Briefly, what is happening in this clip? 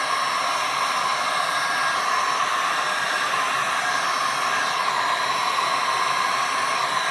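Handheld electric heat gun blowing hot air over wet epoxy resin.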